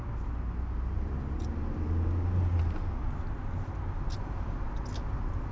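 Car engine and road noise heard from inside the cabin as the car drives off, a steady low hum whose engine note rises and is strongest about two seconds in. A few faint clicks sound over it.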